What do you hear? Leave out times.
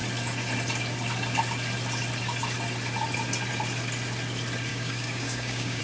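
Reef aquarium running: a steady low hum from its circulation pump, with faint water trickle and scattered small drip-like ticks.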